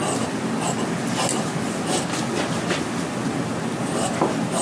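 Large fabric shears cutting through cloth on a cutting table: faint scraping cuts with several short clicks of the blades, the sharpest about one and a half seconds in.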